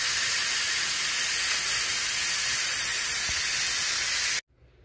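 Steam hissing steadily out of a 6-quart Instant Pot's steam release valve, which has been turned to venting for a quick release of pressure after pressure cooking. The hiss cuts off suddenly near the end.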